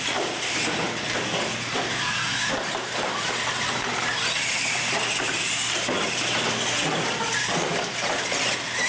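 R/C monster trucks racing on a concrete floor: electric motors and gearboxes whining, rising and falling in pitch as the trucks speed up and slow down, with tyre noise and a few short knocks.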